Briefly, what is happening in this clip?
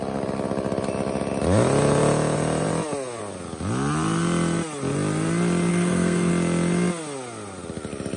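Echo CS-305 chainsaw's two-stroke engine running after its cracked purge pump bulb has been replaced.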